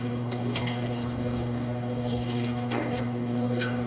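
Steady electrical hum, with a few faint light metallic clinks from a metal square with a brass stair gauge being handled against a steel flatbed side.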